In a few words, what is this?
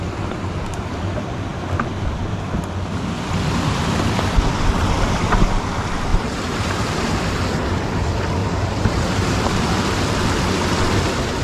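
creek water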